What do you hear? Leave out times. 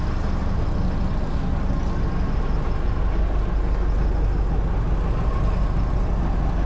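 A small canopied motorboat's engine runs steadily under way, a constant low drone over the wash of water.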